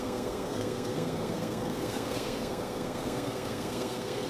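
Steady whir and hiss of a fan with a constant humming tone, running evenly without breaks.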